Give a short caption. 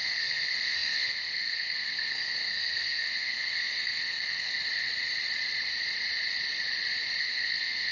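Steady night-time chorus of calling animals, a continuous shrill trilling in two high pitches that never lets up.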